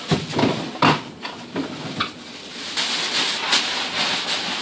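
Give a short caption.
A grocery bag rustling and crinkling while items are taken out and set into a refrigerator, with scattered clunks and knocks.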